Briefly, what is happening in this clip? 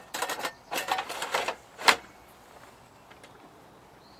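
Irregular sharp clicks, knocks and clatters of hard objects, in clusters with short pauses.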